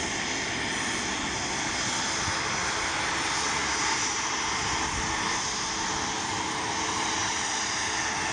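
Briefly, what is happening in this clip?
Turbofan engines of a taxiing Bombardier business jet, a steady whine over a rushing roar.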